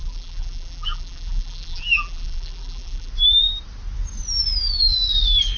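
Common starling calling: a few short chirps, then a long, clear whistle that glides steadily down in pitch for about two seconds near the end.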